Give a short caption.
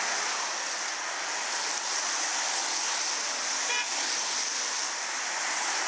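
A convoy of cars driving past close by, a loud steady rush of tyres and engines that swells and eases as each car goes by.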